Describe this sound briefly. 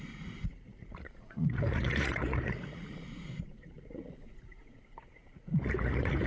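Scuba regulator breathing underwater.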